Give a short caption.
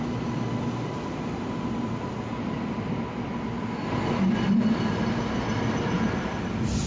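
Shenzhen Metro Line 3 CRRC Puzhen six-car metro train pulling out of the station and running away.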